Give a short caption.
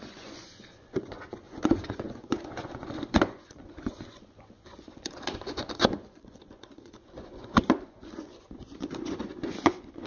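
Cardboard box and plastic wrapping being handled during unpacking: irregular crinkling and rustling, with scattered short clicks and knocks.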